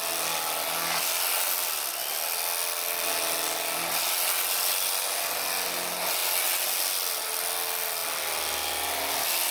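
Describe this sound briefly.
Cuisinart electric carving knife running, its motor buzzing as the blades saw through tender braised chuck roast.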